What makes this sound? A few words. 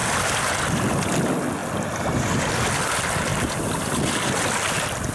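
waves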